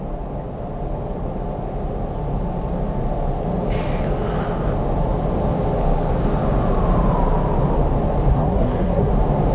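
A low, steady rumble that swells gradually louder, with a brief faint hiss about halfway through.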